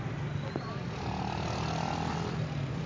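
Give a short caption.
Slow street traffic with motor scooter engines running close by and a steady engine hum, over the chatter of a crowd.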